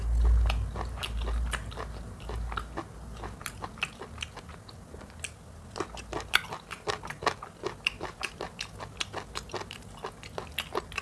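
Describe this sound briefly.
Close-miked eating of mutton curry and rice by hand: chewing and wet mouth smacks heard as many quick, sharp clicks.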